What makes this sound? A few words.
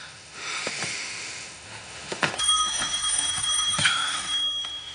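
telephone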